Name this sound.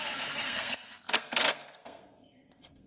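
tools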